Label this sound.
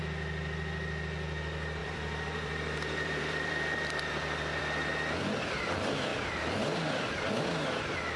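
motorcycle engine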